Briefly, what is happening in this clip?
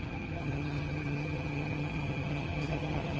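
Inside a Kawasaki–CRRC Sifang CT251 metro car: a steady hum from the car's equipment.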